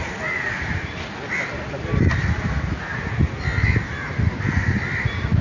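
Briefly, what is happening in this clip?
Crows cawing, many short overlapping calls in a steady run, over low thumps of camera handling.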